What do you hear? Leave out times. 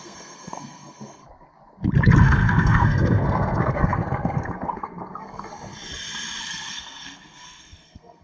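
Scuba diver breathing through a regulator underwater: bubbly exhalations alternate with a hissing inhale, cycling several times.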